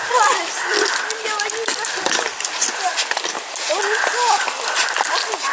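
Miniature horses eating carrots scattered on the snow: a run of short, crisp crunching clicks as they chew.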